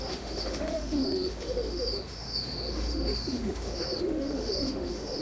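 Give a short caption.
Domestic pigeons cooing, a warbling low call that goes on throughout.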